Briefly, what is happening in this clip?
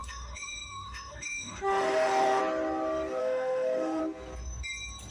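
Amtrak F40PHR diesel locomotive passing close by.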